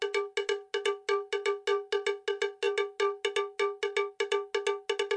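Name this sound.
percussion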